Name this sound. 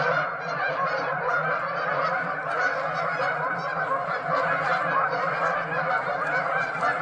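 geese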